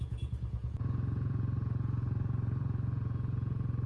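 Motorcycle engine ticking over with an even pulse, then about half a second in it gets louder and settles into steady running as the bike pulls away.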